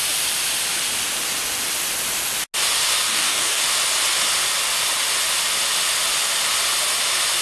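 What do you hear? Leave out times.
Steam locomotive, a Terrier 0-6-0 tank engine, blowing off steam at its safety valves while standing: a loud, steady hiss.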